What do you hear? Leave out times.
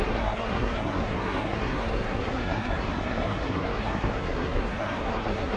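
Steady, low rushing roar of Jog Falls on the Sharavati River in heavy flood, the water plunging into the gorge without let-up.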